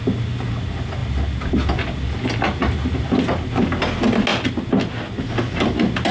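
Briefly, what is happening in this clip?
Clicks and knocks of a hard saddlebag being fitted onto a Harley-Davidson Electra Glide's rear bag mounts.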